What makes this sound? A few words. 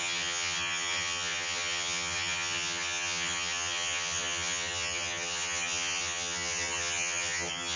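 angle grinder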